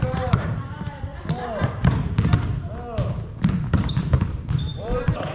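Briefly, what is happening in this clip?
Indoor volleyball play in a large gym: repeated sharp slaps of the ball off players' hands and arms, with short squeaks and players calling out between hits, echoing in the hall.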